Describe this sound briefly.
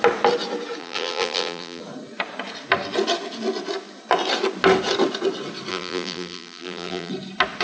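Chalk writing on a blackboard: irregular short scratching strokes of handwriting, with several sharp taps where the chalk strikes the board.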